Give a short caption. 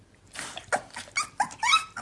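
Chow Chow puppy barking in high-pitched yips.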